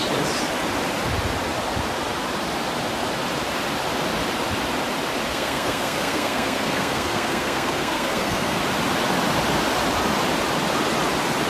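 Ocean surf: small waves breaking and washing in the shallows, a steady rushing noise.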